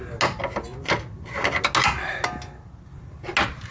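Sharp metallic clicks and knocks at irregular intervals, with a short scrape around the middle and the loudest knock near the end, as a binding front subframe (engine cradle) is worked loose with tools.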